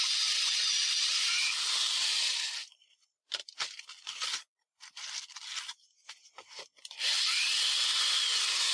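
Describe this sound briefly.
Electric drill spinning a step cone drill bit to widen a hole in a thin panel, in two bursts of cutting noise.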